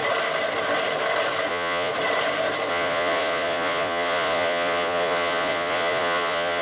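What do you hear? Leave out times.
Small metal lathe running with a steady, ringing whine from its motor and gears while a thread is cut on the workpiece with a die.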